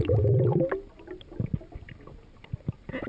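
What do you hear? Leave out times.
Underwater sound picked up by a diver's camera beneath the surface: water noise with scattered sharp clicks and knocks.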